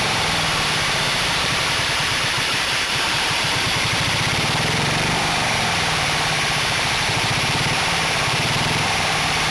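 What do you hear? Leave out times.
Lombardini LD 325 single-cylinder air-cooled diesel generator engine running loud and steady, with little muffling on its exhaust.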